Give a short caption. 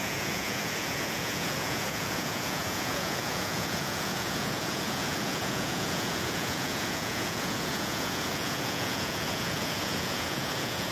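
Waterfall in flood after heavy rain, a muddy torrent of water pouring down a rocky slope: a steady, loud rush of water.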